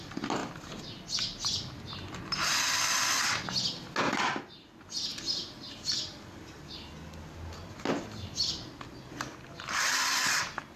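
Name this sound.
cordless screwdriver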